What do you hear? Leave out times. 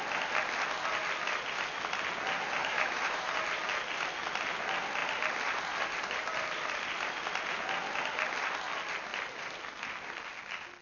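Audience applauding: dense, steady clapping that starts suddenly.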